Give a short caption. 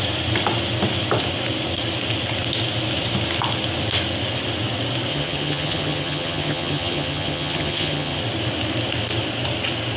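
Chopped garlic and onion sizzling steadily in hot oil in a pan, sautéing until light brown. A wooden spatula stirs them, clicking and scraping against the pan at irregular moments.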